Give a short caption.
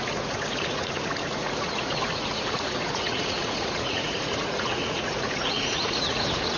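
Steady rushing of running water like a stream, with short high chirps recurring throughout.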